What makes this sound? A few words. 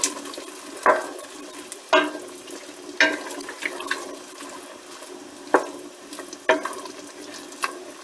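stirring pot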